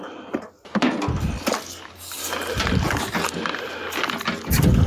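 Clattering and knocking of junk being handled and loaded into a wheelbarrow, including a wire-caged electric fan, with irregular clicks and low thuds throughout.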